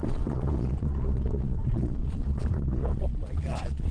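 Wind buffeting the camera microphone as a steady rumble, with scattered knocks and rattles as the bike rolls over rocks and driftwood.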